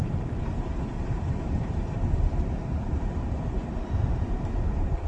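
Steady low rumble of a car on the move.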